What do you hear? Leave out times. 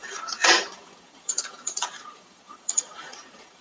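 Sparse computer keyboard and mouse clicks.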